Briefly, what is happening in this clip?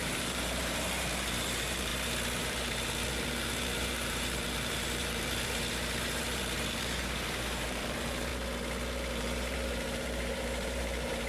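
Kubota V3300 four-cylinder diesel engine of a Kubota SQ3330 33 kW generator set running at a steady, unchanging speed, heard with the enclosure doors open.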